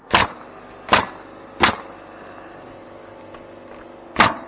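Pneumatic roofing nailer firing four times, driving nails through a roof vent's metal flange into the shingled deck: three shots about 0.7 s apart, then a pause of over two seconds before a fourth.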